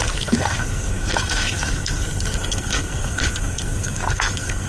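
Light water sloshing and small splashes beside a kayak, with scattered small ticks and knocks as a hooked pickerel wriggles on the line at the hull; one sharper tick a little over four seconds in.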